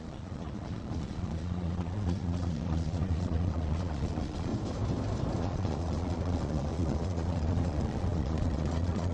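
Narrow-gauge steam train running close past: the locomotive and coaches rumble by with a run of sharp clicks from the wheels. It grows louder over the first couple of seconds and cuts off suddenly near the end.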